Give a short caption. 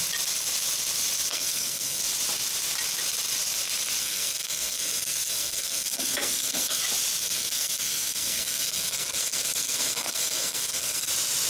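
A few sharp clicks and knocks.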